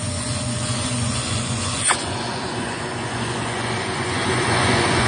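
Hoover Z400 vacuum cleaner running with its hose wand sealed against a rubber-capped vacuum gauge, a steady rushing hiss. About two seconds in, a short sharp pop as the wand is pulled free of the cap, and the airflow then runs open.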